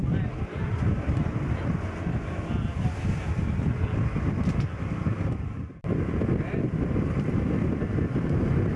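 Motorboat running across open water, with strong wind buffeting the microphone. The sound breaks off for an instant about six seconds in, then carries on.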